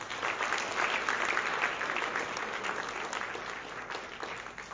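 Audience applauding, loudest about a second in and then slowly dying down.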